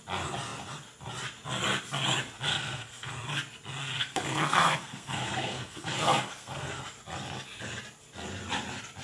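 American Bully puppy growling in short, irregular bursts while tugging and jumping at a toy.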